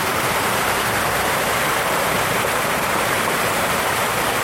吳江村, Fuli Township - Streams
Streams after heavy rain, Traffic Sound, Birdsong
Zoom H2n MS +XY
Hualien County, Taiwan, 7 September 2014